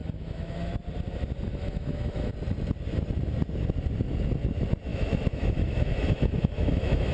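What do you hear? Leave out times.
Riding sound of a BMW K1600GTL motorcycle picked up by a GoPro on the tank cover: heavy wind rumble over the inline-six engine. It grows steadily louder as the bike gathers speed.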